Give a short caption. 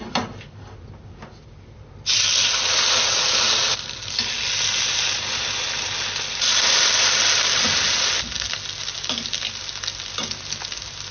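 Food frying in a hot pan. A couple of knocks come first.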